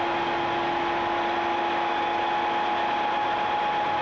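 Milling machine spindle running with a boring head, boring out a bushing pressed into an LT230 transfer-case housing to finished size: a steady machine hum with a higher whine, the lower of the two tones dropping out shortly before the end.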